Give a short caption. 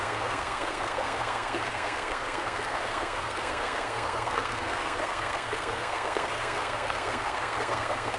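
Mountain river flowing, a steady, even rush of water.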